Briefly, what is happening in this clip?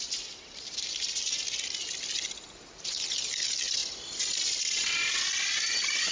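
Rattlesnake rattling in several buzzing bursts that grow longer and louder.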